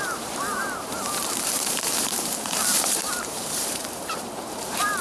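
A steel shovel cutting into damp soil and lifting a clod, a scraping rush with sharp knocks in the middle, the sharpest about three seconds in. A bird calls repeatedly with short arched calls, a quick run at the start and again near the end.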